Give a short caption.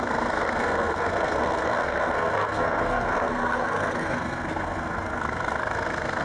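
OH-58D Kiowa Warrior helicopter flying past close by: a steady, loud turbine whine and rotor noise.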